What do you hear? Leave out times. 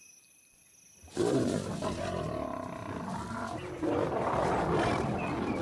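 Lions fighting: a male lion attacks lionesses, which fight back.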